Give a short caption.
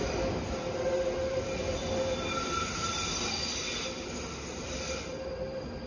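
London Underground train coming into the platform.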